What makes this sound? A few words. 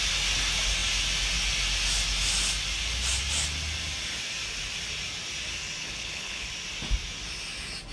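air compressor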